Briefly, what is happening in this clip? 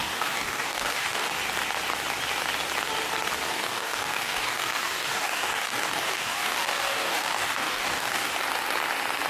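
Steady rain falling, heard as an even hiss dotted with many small drop impacts.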